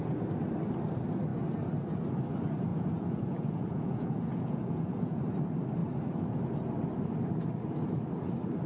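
Steady cabin noise inside an Airbus A350-900 in flight: an even rushing of airflow and engine noise heard from an economy seat, constant in level throughout.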